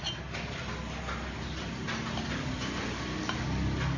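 Kitchen knife slicing raw beef on a wooden cutting board: soft, irregular knocks of the blade against the board, over a low steady hum.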